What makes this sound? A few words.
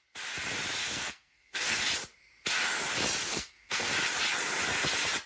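air blow gun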